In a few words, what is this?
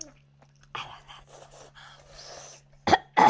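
cough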